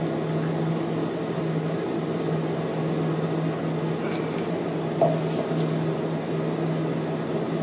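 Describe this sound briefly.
A steady low mechanical hum, like a running appliance or fan.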